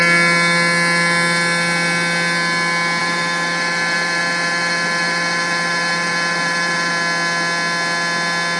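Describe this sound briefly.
Small electric motor running steadily in a homemade PVC-pipe foam-ball machine: a constant buzzing hum.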